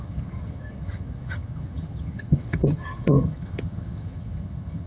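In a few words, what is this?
pouring liquid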